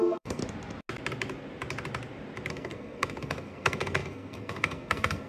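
Typing on a mechanical keyboard: quick clusters of sharp key clicks. It opens with a short falling run of tones.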